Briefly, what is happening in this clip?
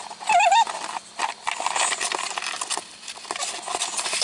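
A cardboard beauty subscription box and its paper packing being opened and handled by hand: irregular rustling, crinkling and light taps and clicks.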